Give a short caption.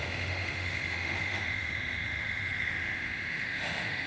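Sonalika DI 50 tractor's diesel engine running steadily.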